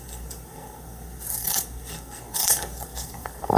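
Scissors snipping open a small foil sachet of wine yeast, with light crinkling of the packet and a few sharp clicks, the loudest about two and a half seconds in.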